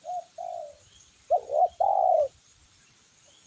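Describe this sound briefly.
Spotted dove cooing repeatedly.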